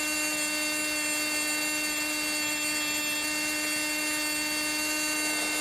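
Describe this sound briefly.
Steady electrical hum of a homemade heat pump running, its compressor and cooling fan holding one unchanging pitch with a stack of higher overtones.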